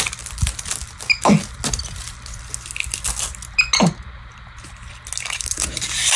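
Clear Scotch tape being handled, crumpled and chewed by a capuchin monkey: scattered clicks and crinkles, two short squeaks that fall quickly in pitch, and a longer, louder rasp near the end as tape is pulled at the dispenser.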